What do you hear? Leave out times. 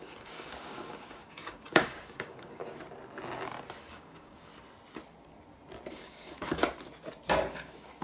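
A plastic-wrapped cardboard box being handled and turned over on a table, with scattered sharp clicks and knocks and soft plastic rustling between them.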